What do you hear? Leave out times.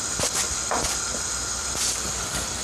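Wooden spoon stirring minced meat and tomatoes in a non-stick wok, with scattered short scrapes and knocks against the pan.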